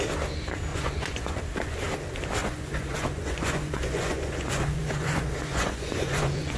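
Footsteps of a person walking at a steady pace on a packed dirt forest trail.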